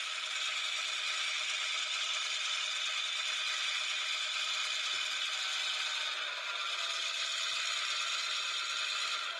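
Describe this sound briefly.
Sampled EMD 16-567C non-turbocharged diesel engine sound played by an ESU LokSound 5 Micro decoder through a tiny 8x12 mm speaker in an N scale SD7. It sounds thin and rattly with no bass, steady.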